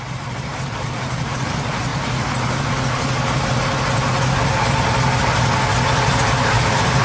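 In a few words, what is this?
car engine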